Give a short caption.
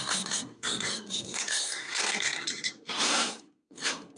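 Aerosol spray paint can being shaken, its mixing ball rattling.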